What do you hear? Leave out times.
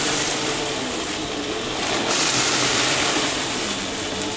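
Upright vacuum cleaner running on carpet: a steady motor hum under a loud rush of suction air that swells and fades as it is pushed back and forth. It is picking up a pile of loose debris.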